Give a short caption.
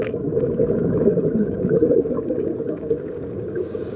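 Scuba regulator breathing heard underwater: a steady crackling rumble of exhaled bubbles.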